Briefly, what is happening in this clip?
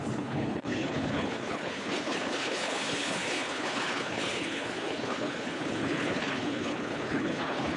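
Double-stack intermodal freight train rolling past close by: the steady rumble and rattle of container well cars, with the clickety-clack of wheels over rail joints and now and then a short high wheel squeal.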